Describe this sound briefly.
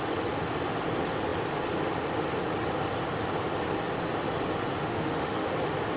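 Steady cockpit noise of a Cessna Citation Encore on final approach: a constant rush of airflow over the airframe with the hum of its twin turbofan engines, the aircraft configured with gear down and flaps at the landing setting.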